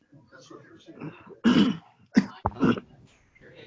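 A person coughing and clearing their throat: three short loud bursts in the second half, over faint murmured talk.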